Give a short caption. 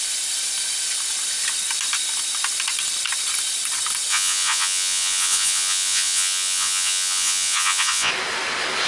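Scattered light clicks and taps of plastic and metal BMW E30 headlight parts being handled and fitted together by hand, with a few quick clusters of clicks, over a faint steady hiss.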